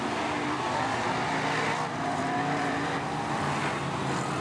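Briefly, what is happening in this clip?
Several BriscaF1 stock cars' V8 engines running together around the track, a continuous, dense engine noise with no single car standing out.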